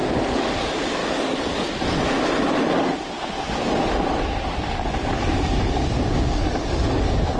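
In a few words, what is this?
snow sliding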